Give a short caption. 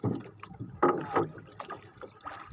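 Sea water slapping and lapping against the hull of a small wooden outrigger boat, with several sharp knocks on the boat scattered through.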